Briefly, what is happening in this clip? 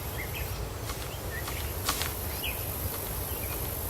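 Outdoor ambience: scattered bird chirps over a steady low rumble and an even high hiss.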